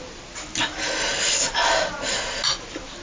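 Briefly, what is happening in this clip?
Close-miked eating sounds: chewing, lip smacks and soft wet clicks as fried food is picked up and eaten by hand. The clicks are scattered and irregular.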